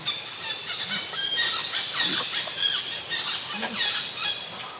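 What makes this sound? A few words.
animal calls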